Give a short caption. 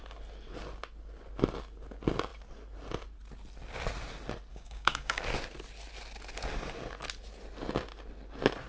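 Crushed ice chunks being bitten and chewed close to the microphone: a dense run of irregular crisp crunches and crackles, a few much louder than the rest.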